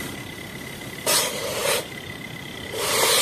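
Power inverter running with a steady high whine, broken twice by loud bursts of crackling buzz about half a second long, around one and three seconds in. The inverter has started humming and crackling, which may come from its cooling fan or from something else.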